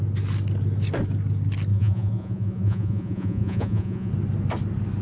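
A car engine idling steadily with a low, even hum. A handful of sharp clicks and knocks sound over it, about a second apart at first and then sparser, as the car's door and rear hatch are handled.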